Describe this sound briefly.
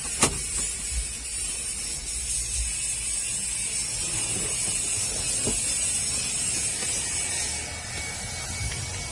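A few sharp clicks from a Mitsubishi L300's handbrake lever as it is worked by hand, a brake that no longer bites and needs its cable adjusted. A steady high hiss with low handling rumble follows.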